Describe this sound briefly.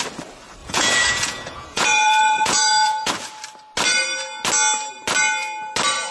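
A rapid string of gunshots, each answered by the clang of a steel target plate ringing out. There are a few scattered cracks first.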